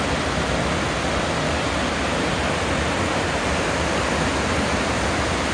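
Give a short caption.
Steady rush of water pouring down a stepped stone reservoir spillway.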